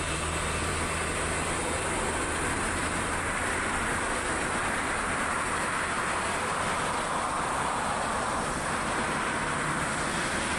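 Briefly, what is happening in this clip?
Airbus A380's four Rolls-Royce Trent 900 turbofans at takeoff thrust: a loud, steady jet roar as the aircraft rolls down the runway and lifts off.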